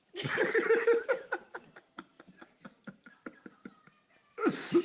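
A woman laughing in quick rhythmic bursts, trailing off into soft breathy giggles, then breaking into laughter again near the end.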